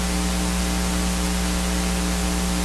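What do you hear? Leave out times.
Steady mains hum from the sound system, a low buzz with several evenly spaced overtones, one of them pulsing, over a faint hiss, while the microphone is out of use during a microphone fault.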